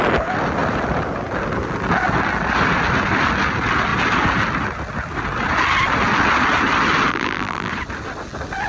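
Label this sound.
wind noise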